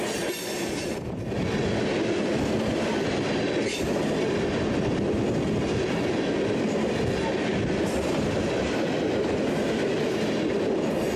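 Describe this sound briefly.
Empty railroad tank cars rolling past close by at speed, a steady rumble of steel wheels on rail with clickety-clack over the joints.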